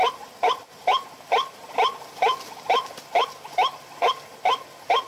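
White-breasted waterhen calling: a loud croaking note repeated evenly about twice a second.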